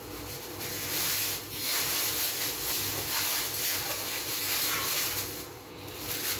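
Thin clear plastic rustling and crinkling as it is handled and crumpled, with a few sharper crackles near the end.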